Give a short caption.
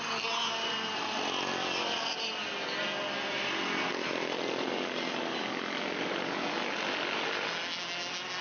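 Racing kart engines running on the circuit, their pitch repeatedly rising and falling as the karts accelerate and ease off through the corners.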